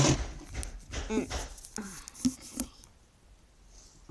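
Plastic pencil case handled and moved on a wooden desk: about a second of loud scraping, then a few sharp knocks.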